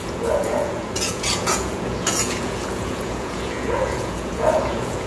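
A steel slotted spoon stirring peas, potato and capsicum masala in a metal kadai, with a few scrapes and clinks against the pan.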